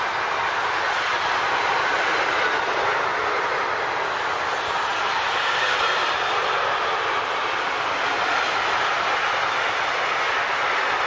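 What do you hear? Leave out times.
Intermodal freight train wagons loaded with semi-trailers and swap bodies rolling past, giving a steady noise of wheels on rail.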